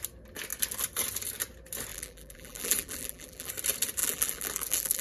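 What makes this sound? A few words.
plastic packaging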